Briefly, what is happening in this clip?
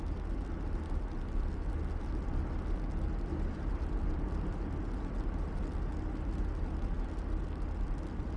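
Steady low rumble of a car driving in the rain, heard from inside the cabin: tyre and road noise on wet pavement, even throughout with no distinct events.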